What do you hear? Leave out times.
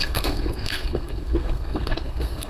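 Eating salt-baked chicken: meat torn apart by hand and bitten and chewed off the bone. Many small clicks of chewing run throughout.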